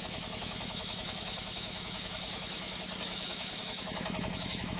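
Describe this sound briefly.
Homemade table circular saw ripping a teak board lengthwise, its big blade cutting under load throughout. The sound shifts back and forth several times between a high hissing cut and a slightly louder, deeper drone as the board is pushed through.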